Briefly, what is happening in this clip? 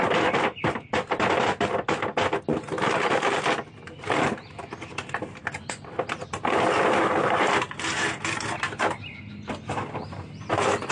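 Thin clear plastic blister packaging crinkling and crackling under the hands as action figures are pressed on and pulled out of their tray, in dense runs of crackles with short pauses.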